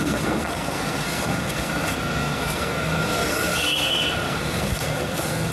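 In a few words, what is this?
background rumble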